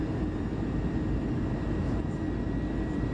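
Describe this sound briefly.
Airbus A320 cabin noise on approach: the steady rush of airflow and engines heard from a window seat.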